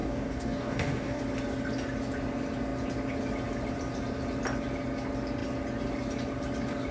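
Saltwater touch-tank filter running: a steady hum with water trickling and splashing back into the tank. A light tap about half a second in.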